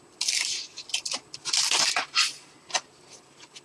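Paper pages of an art journal being turned and handled: a run of short rustles and crackles, the loudest with a sharp knock about two seconds in.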